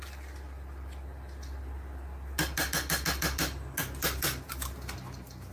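Silicone spatula tapping and scraping against a small plastic applesauce cup: a quick run of sharp clicks, about six a second, through the middle, over a steady low hum.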